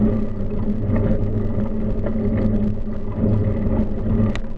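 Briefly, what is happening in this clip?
Steady rumble of a moving bicycle picked up by a camera mounted on its handlebars: tyres rolling on the path and the frame vibrating.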